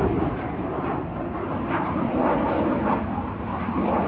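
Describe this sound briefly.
Mitsubishi F-2 fighter jet flying overhead: loud, rough, crackling jet noise from its single turbofan engine, swelling and easing as it passes.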